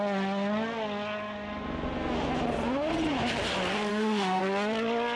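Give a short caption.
Toyota Yaris WRC rally cars' turbocharged 1.6-litre four-cylinder engines at full throttle as they pass one after another, the pitch climbing and dropping sharply with each gear change and lift.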